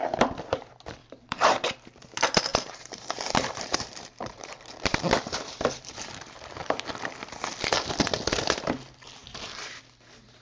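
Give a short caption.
A 2014 Topps Finest trading-card box and its wrapping being opened by hand, giving crinkling, tearing and rustling in irregular bursts with short pauses between them.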